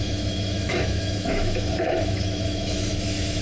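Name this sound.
kitchen hum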